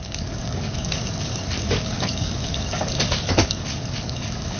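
A pat of butter sizzling as it melts in hot olive oil in a saucepan: a steady low hiss with scattered crackling pops.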